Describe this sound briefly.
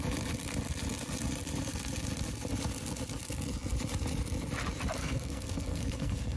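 Kindling fire catching in the firebox of an antique cast-iron cook stove: burning tinder and twigs crackling.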